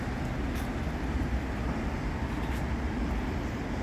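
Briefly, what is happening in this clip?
Cologne Stadtbahn light-rail train running in on street tracks and passing close by. Over steady traffic noise.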